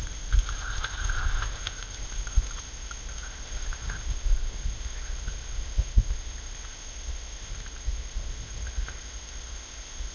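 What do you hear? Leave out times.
Kayak paddling on a shallow creek: the paddle dipping and splashing, with scattered sharp clicks and knocks. A steady low rumble on the bow-mounted camera runs underneath.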